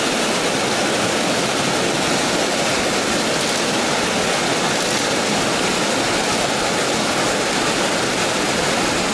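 Mara River running fast over rocky rapids: a steady, unbroken rush of water.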